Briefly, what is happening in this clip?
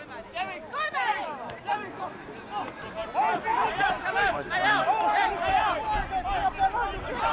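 Several raised voices shouting and calling over one another, with a background of crowd chatter.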